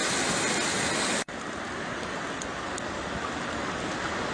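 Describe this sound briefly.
Mountain stream rushing over rocks: a steady hiss of flowing water that jumps up and down in level at several abrupt cuts.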